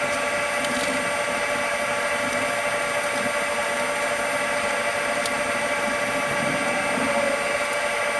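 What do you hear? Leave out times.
A steady hum of several fixed tones.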